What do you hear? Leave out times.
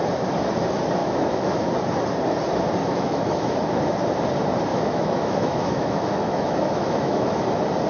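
Freight train of open-top wagons passing through at speed.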